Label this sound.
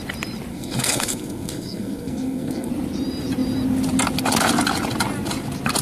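fish splashing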